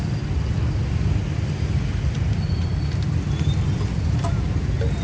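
Steady low rumble of passing road traffic, mostly motorbikes. A few faint light clinks of a metal spoon against stainless steel food trays come in the middle.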